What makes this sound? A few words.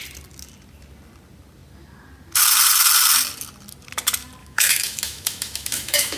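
plastic beads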